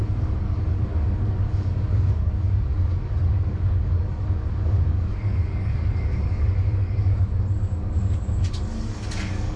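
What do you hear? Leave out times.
Diesel railcar of the Hitachinaka Seaside Railway running along the line, heard from the driver's cab: a steady low drone of engine and wheels on the rails.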